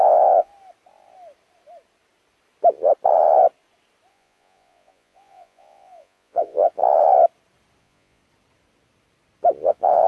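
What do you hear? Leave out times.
Spotted dove cooing.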